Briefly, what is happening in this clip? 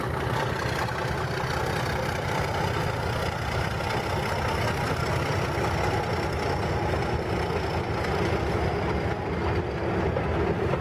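Class 31 diesel-electric locomotive 31128, with its English Electric V12 engine, pulling away with a train of coaches: a steady engine drone, with a whine that climbs in pitch as the train gathers speed.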